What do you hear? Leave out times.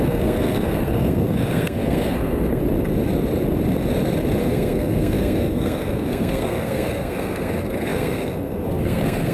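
Wind rushing over the camera's microphone as the skier runs fast down the piste.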